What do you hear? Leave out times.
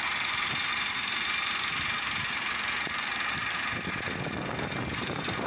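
Two short clicks.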